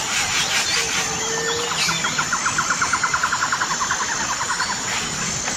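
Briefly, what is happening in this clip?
Nature ambience of a steady high-pitched insect drone.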